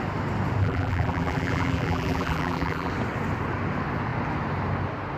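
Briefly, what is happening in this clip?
Steady road traffic.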